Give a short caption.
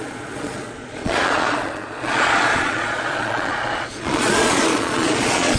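Air rushing through a Beltuna piano accordion's air valve as the bellows are pushed and pulled with the air button held: a breathy whoosh with no notes, imitating wind. It swells and fades in four waves.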